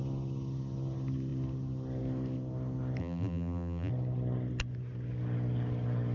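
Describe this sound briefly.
A motor engine running steadily, a low hum with overtones that holds its pitch, with a few sharp clicks over it.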